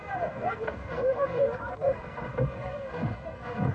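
Several children's voices chattering and calling out over one another, with a faint steady hum and low rumble underneath.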